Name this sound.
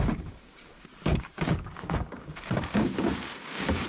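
knocks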